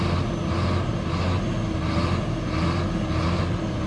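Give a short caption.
Heavy dump truck's diesel engine running at steady raised revs.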